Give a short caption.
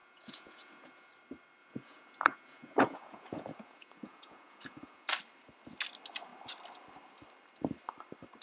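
Dry dead branches cracking and snapping as they are broken and pulled out of brush, with rustling of twigs and dead leaves. A loose, irregular string of sharp cracks.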